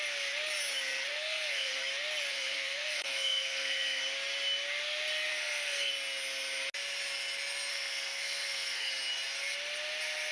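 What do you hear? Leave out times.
Angle grinder with a thin cut-off disc cutting through the steel of a circular saw blade: a steady high motor whine that dips and wavers as the disc is loaded in the cut, over a harsh grinding hiss.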